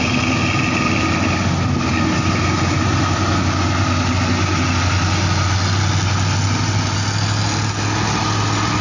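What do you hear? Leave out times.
Diesel engines of two rock-laden dump trucks running side by side under load. They hold a steady deep drone as they pass close.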